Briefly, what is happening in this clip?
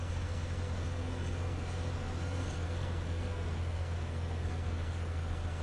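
Heavy truck's diesel engine heard from inside the cab, running steadily in a deep, even drone as the truck climbs a hill road.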